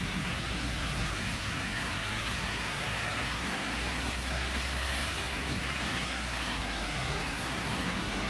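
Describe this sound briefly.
Articulated city bus engine running close by.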